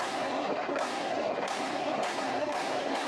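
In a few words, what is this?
pistol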